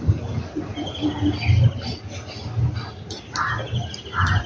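Small birds chirping: a rapid, evenly pulsed trill about a second long, heard twice, with a few short calls near the end, over a low background rumble.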